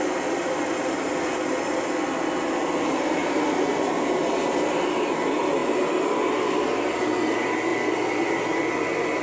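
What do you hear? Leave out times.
A 1978 Kirby Classic III upright vacuum cleaner, fitted with a Lexan fan and a four-row brush roll, running steadily on a rug. It gives a loud, even rush of motor and fan noise with a few steady high whining tones.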